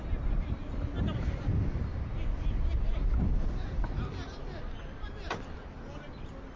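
Field sound of a football match: distant shouts and voices over a fluctuating low rumble, with one sharp knock about five and a half seconds in.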